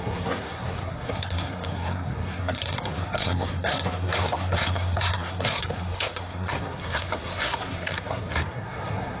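Ratchet wrench clicking in quick, irregular runs as a clamp bolt holding the AC line is backed out, from about two seconds in until near the end.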